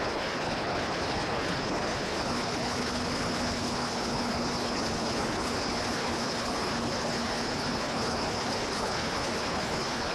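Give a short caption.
Onboard sound of a J-Power Sky Surfer electric RC glider in flight: heavy wind rush on the airframe-mounted camera.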